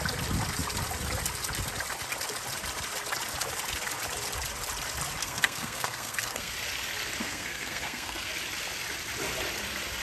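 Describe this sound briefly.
Steady trickling, running water of a polar bear pool.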